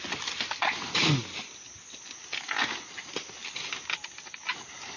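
Irregular rustling, crackling and snapping of wild banana plant leaves and stalk being pulled apart by hand, with a short falling voice sound about a second in.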